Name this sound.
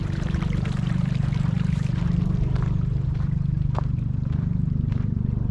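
engine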